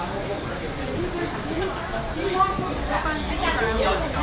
Fenglian St., Xinfeng Township - vendors peddling
vendors peddling, Traditional market, The plane flew through